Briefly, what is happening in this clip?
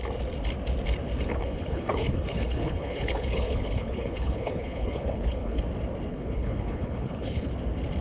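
Wind rushing over the microphone of a bike-mounted camera while riding a bicycle on city streets, with steady low road rumble.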